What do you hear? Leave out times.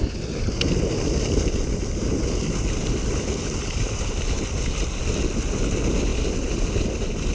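Wind buffeting the microphone in a steady, rough rumble, over the rush of water churning at the canal's edge.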